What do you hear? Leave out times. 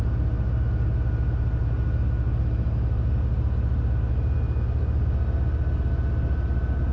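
Shacman X3000 heavy truck running fully loaded, its engine and road noise heard inside the cab as a steady low drone.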